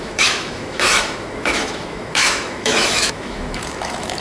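Metal spoon stirring thick cooked urad dal in a steel frying pan, scraping across the pan in a wet, rhythmic stroke about every half second.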